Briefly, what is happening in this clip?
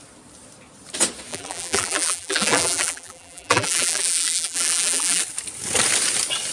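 Hands rummaging through discarded items in a bin: plastic bags crinkling and hard objects clinking. A few light clicks come first.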